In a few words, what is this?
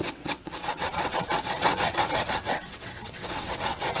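toothbrush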